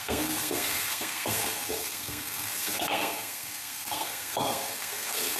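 Crab pieces stir-frying in a stainless-steel wok: a steady sizzle, with a metal spatula scraping and knocking against the wok several times, loudest about three seconds in and again a second and a half later.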